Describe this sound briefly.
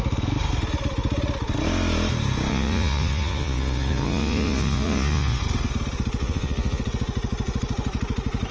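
Dirt bike engine running at low, uneven revs, its pitch rising and falling several times as the throttle is worked on a slow, rough trail.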